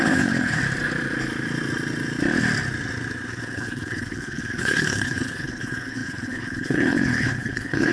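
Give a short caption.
Pit bike engine heard from on board, revving up and dropping back again and again as the bike is ridden over rough dirt track.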